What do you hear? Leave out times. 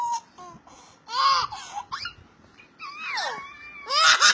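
An 11-month-old baby's belly laughter, in fits of rapid, pulsing laughs.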